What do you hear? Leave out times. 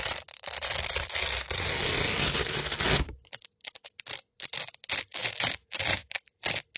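Hook-and-loop (Velcro) strips crunching and crackling close to the microphone as they are worked against each other.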